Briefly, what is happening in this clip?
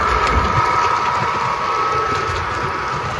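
A model railway train running on the layout's track: faint, quick clicking of small wheels over the rail joints with a light running hum.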